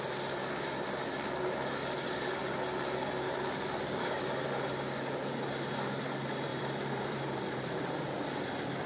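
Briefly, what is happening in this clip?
Helibras AS350 Esquilo single-engine turbine helicopter taking off: rotor and turbine running at take-off power, a loud, steady noise with a low hum, as it lifts off, hovers and climbs away.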